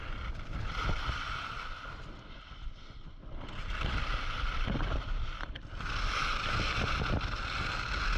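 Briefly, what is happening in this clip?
Atomic skis carving down a groomed piste, the edges scraping and hissing over packed snow, mixed with wind rushing over the microphone. The sound rises and falls from turn to turn.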